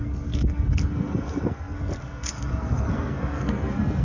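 Footsteps on grass and rustling phone handling over the low rumble of a running engine, with a steady hum that fades out about one and a half seconds in.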